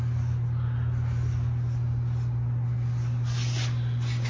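Prep wipe rubbing over the bare aluminium rear face of an engine block: soft scrubbing, with two brief brushy strokes near the end, over a steady low hum.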